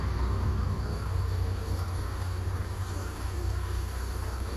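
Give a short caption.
A fishing boat's engine running steadily with a low rumble, under a wash of wind and water noise.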